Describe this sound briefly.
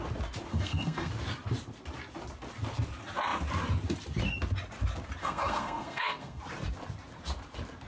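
Akitas, puppies among them, scuffling in play, with paws and bodies knocking and thumping on a rubber mat.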